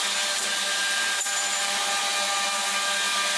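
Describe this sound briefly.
OTT Tornado edge banding machine running: a steady multi-tone motor whine over a loud hiss.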